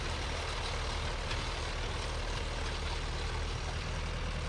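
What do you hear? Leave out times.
A 1958 Massey Ferguson 35's three-cylinder diesel engine running steadily under load as the tractor pulls a two-furrow mounted plough.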